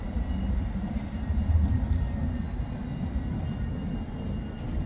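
A low-floor electric tram approaches and pulls in to a street stop. It makes a steady low rumble with a faint high whine that drifts slightly in pitch.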